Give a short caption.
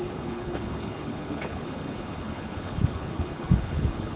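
Crickets chirping steadily.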